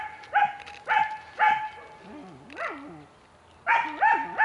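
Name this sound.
animal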